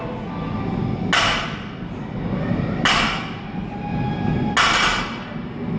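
Loaded barbell clanking against the floor on each deadlift rep: three sharp metallic clanks about 1.7 seconds apart, each ringing briefly.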